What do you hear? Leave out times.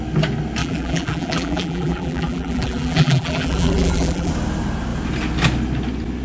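Komatsu PC78US mini excavator's diesel engine running steadily as it digs, with repeated sharp clanks and knocks of the bucket and its linkage working the soil.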